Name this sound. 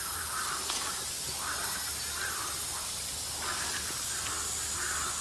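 air bubbles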